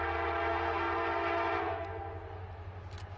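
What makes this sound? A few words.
freight train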